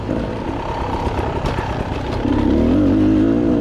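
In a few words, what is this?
dirt bike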